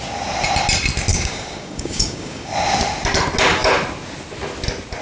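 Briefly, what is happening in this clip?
A few faint metallic clicks and knocks as a bowl gouge and its sharpening jig are handled and the jig's sliding arm is set at the bench grinder, with soft rustling between.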